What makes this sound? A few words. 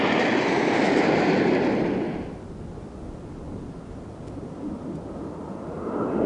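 jet aircraft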